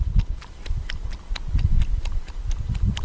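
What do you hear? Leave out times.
Kangaroo lapping water from a trough right beside the microphone: a fast, steady run of small wet clicks. Late on, louder low thuds and bumps come in as the animal moves at the trough's edge.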